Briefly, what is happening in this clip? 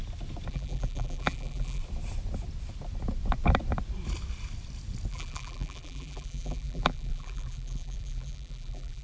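Fishing kayak on open water with a low steady rumble of wind and water, broken by a handful of sharp knocks and splashes while a hooked bass is fought from it.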